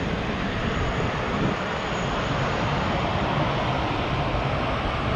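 Airbus A380 prototype's four jet engines running at taxi power: a steady rush of jet noise, with a thin high whine that fades out about halfway through.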